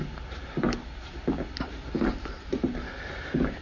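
Footsteps on the floor of a vintage wooden passenger coach, a short knock about every half to three-quarters of a second at walking pace, over a faint low steady hum.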